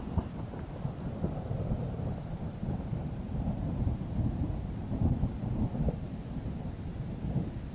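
A low rumble that swells in just before the start, goes on with uneven surges and fades out near the end.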